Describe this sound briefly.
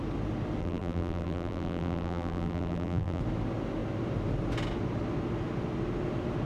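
Car engine and road noise heard inside the cabin.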